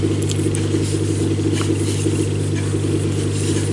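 Steady low hum with faint soft scratching and a few light ticks of fingers handling crochet thread.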